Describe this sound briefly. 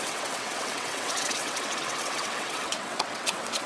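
Salt and chili being pounded in a coconut-shell bowl.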